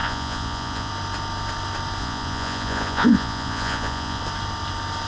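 Steady low electrical hum over room tone, with one brief vocal sound rising in pitch about three seconds in.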